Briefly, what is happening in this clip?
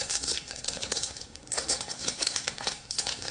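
Clear plastic packaging of a diamond painting kit crinkling and crackling irregularly as hands work at it, trying to get it open.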